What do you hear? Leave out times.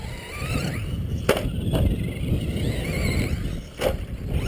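Traxxas R/C trucks' motors whining, rising and falling in pitch as they speed up and slow down, with a few sharp knocks, over a steady wind rumble on the microphone.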